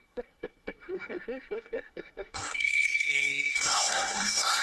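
A man laughing heartily in quick, evenly repeated bursts of about five a second. It breaks off into a steady, loud, high-pitched beep lasting about a second, followed by loud, noisy shrieking voices near the end.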